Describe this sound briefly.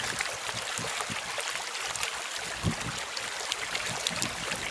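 Outdoor ambience: a steady even hiss.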